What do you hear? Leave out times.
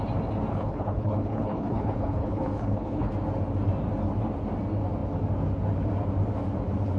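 Light rail train running along an elevated track, heard from inside the front cab.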